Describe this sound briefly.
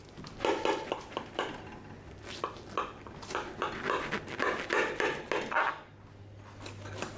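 Table knife cutting into a baked chicken-and-mashed-potato casserole, in a long run of sharp clicks and taps against the glass baking dish.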